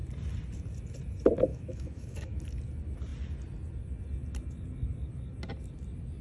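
Steady low outdoor rumble, with a brief louder sound about a second in. A few faint clicks come as a fillet knife cuts a weakfish fillet from the backbone on a plastic cooler lid.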